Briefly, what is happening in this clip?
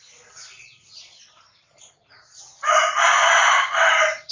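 Small birds chirping steadily with short high notes.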